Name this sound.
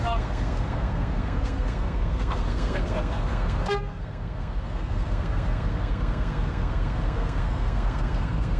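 bus engine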